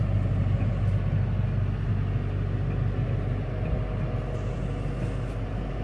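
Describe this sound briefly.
John Deere 6110M tractor's diesel engine running steadily, heard from inside the cab.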